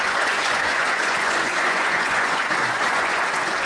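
Audience applauding steadily, welcoming a speaker to the lectern.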